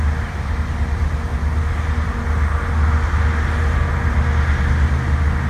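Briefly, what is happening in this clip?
Wind rumbling on the microphone in open ground, over a faint steady hum.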